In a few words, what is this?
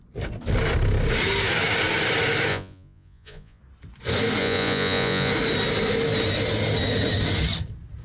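drill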